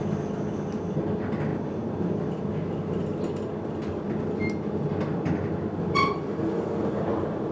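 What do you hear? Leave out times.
Glass elevator cab running steadily as it descends, a constant hum and rumble.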